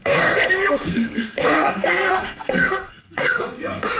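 A man laughing and coughing in several fits, hard enough to clear his throat.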